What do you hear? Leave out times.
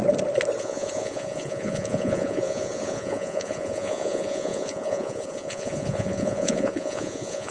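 Underwater sound of a scuba diver breathing.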